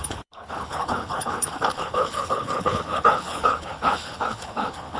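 Bernese mountain dog panting, fast and rhythmic at about four to five breaths a second, starting after a brief dropout about half a second in.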